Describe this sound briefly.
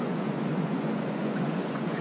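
Steady rush of river current flowing past, heard close to the water's surface.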